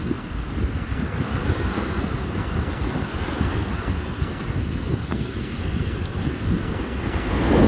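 Wind buffeting the microphone over the wash of small waves running up a sandy beach, swelling louder near the end.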